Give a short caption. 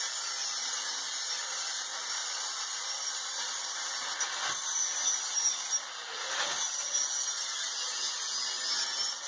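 Angle grinder running steadily against the steel forge body, its disc grinding the metal edge clean with a continuous high whine that eases briefly a few times as the disc comes off the work.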